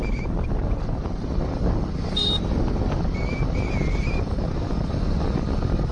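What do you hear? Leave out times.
Wind buffeting the microphone on a moving motorbike: a steady, loud low rumble of wind and road noise.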